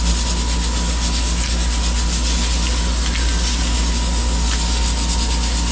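A steady background hum, with a low pulsing throb and a thin steady whine over it. Three faint soft clicks come through about one and a half, three and a quarter and four and three-quarter seconds in.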